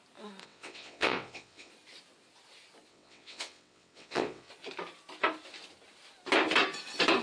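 Metal clanks and knocks, on and off, from tools and exhaust fittings being handled during boat exhaust repair work. The loudest strike comes about a second in, with a quick run of clatter near the end.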